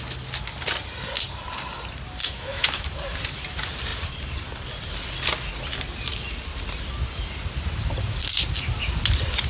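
Dry sticks and twigs cracking and clattering as they are handled and laid onto a pile of firewood by hand: a few sharp cracks spread through, with a louder cluster near the end.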